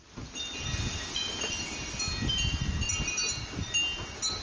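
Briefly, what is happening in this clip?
Wind chimes ringing in gusty wind: many short, scattered high metallic tones over the rumble of wind buffeting the microphone.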